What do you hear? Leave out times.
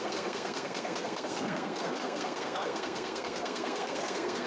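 Indistinct background voices over a steady, fast, rhythmic mechanical clatter.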